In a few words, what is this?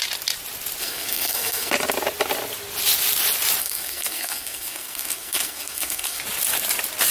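leaves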